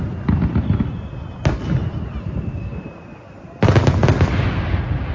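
Fireworks bursting over water: a single sharp bang about one and a half seconds in, then a rapid cluster of bangs about three and a half seconds in, with crackling and low rumble trailing after them.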